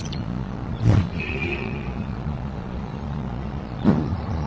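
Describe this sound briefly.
Online slot game's idle background sound: a steady hiss and hum with faint, short bird chirps.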